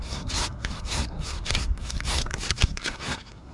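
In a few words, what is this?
handsaw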